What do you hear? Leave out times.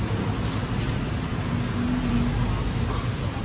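Road traffic: a steady low rumble of passing vehicles and engines.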